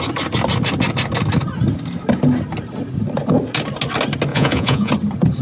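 Ratcheting box-end wrench clicking in quick, uneven runs of several clicks a second as it turns the top-mount nut on a rear strut tower.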